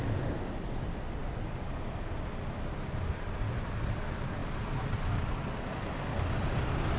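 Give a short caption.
City road traffic heard from a moving bicycle.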